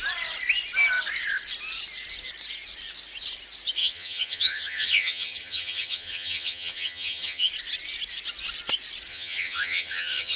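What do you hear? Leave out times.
A chorus of birds singing and calling over steady, evenly repeated insect chirping.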